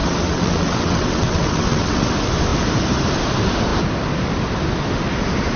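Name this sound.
river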